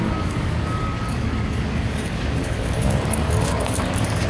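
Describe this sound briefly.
Construction machinery engine running in a steady low drone.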